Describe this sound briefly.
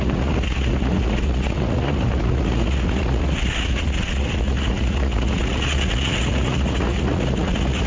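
Strong wind buffeting the microphone, a loud steady rumble, over rough storm surf breaking on the shore.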